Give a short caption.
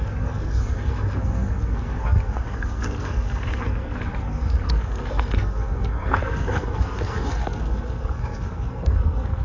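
Pool water lapping and splashing, with short splashes scattered throughout over a steady low rumble.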